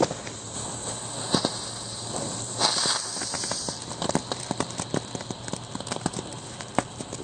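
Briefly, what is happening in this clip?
Weco Crazy Chicken novelty ground fountain burning.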